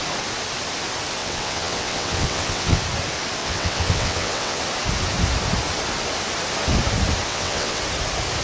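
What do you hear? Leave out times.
Waterfall, a tall narrow cascade falling onto rock into a plunge pool, giving a steady rush of falling water that grows gradually louder.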